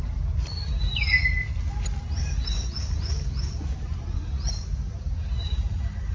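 Birds chirping, mostly short rising chirps repeated a few times a second, with one louder call falling in pitch about one and a half seconds in, over a steady low rumble.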